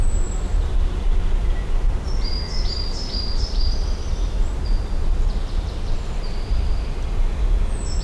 Birds and wind in beech forest.
MixPre3 II with Lom Uši Pro.